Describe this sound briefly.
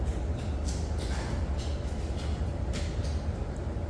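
A pottery tool scratching a clay handle in short, quick strokes, scoring the surface so it will join to the cup.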